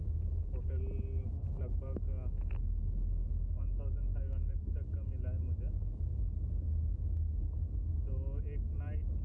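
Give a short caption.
Steady low rumble of a car on the move, heard from inside the cabin, with a man's voice talking in stretches over it.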